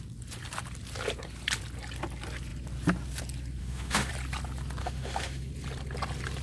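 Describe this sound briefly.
Wet mud squelching and sloshing as a spade and bare hands dig and scoop out a waterlogged hole.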